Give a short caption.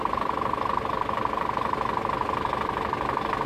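Scania P410 tractor unit's 410 hp diesel engine idling steadily.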